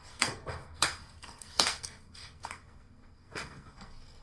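A cardboard presentation box and hard plastic card cases being handled, making a string of sharp rustles and clicks. The loudest comes about one and a half seconds in.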